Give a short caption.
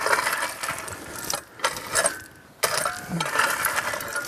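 Rake dragging and spreading crushed-stone sub-base: repeated gravelly scraping and clinking strokes, with short pauses between them.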